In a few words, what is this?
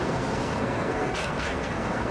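train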